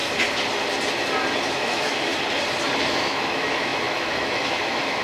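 JR 185 series electric train running at speed, heard from inside the driver's cab: a steady rumble of wheels on rail.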